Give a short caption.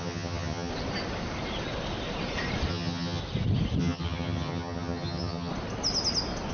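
Outdoor ambience of steady wind hiss with small birds calling.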